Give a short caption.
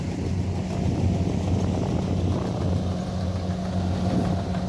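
Kubota combine harvester's diesel engine running steadily under load while cutting and threshing flattened rice.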